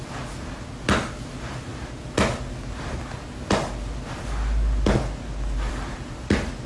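A hand patting a pet's back and rump, a sharp pat about every second and a quarter.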